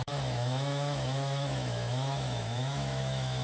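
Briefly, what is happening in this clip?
Large chainsaw with a Stihl bar running under load as it cuts through a thick hardwood log, its engine note wavering as the chain bites.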